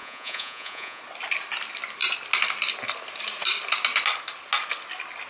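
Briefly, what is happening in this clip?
Metal chopsticks clicking and scraping against plates in scattered, irregular taps as dumplings are picked up and dipped.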